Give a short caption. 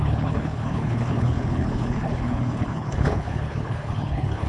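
Compact tractor's diesel engine running steadily at working speed while pulling a ridger through soil.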